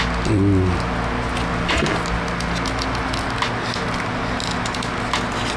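Small plastic clicks and rubbing as a hard white plastic cape is fitted onto a Saitama prize figure, with one sharper click about one and a half seconds in, over a steady low hum. A short hum of voice comes about half a second in.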